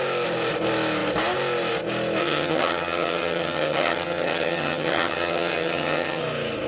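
Car engine revved hard through a loud exhaust: five blips, each jumping up in pitch and falling away, a little over a second apart.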